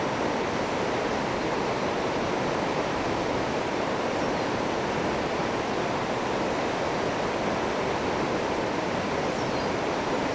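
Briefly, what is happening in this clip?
Steady rush of a river running over rocky rapids. Faint short high chirps come and go over it.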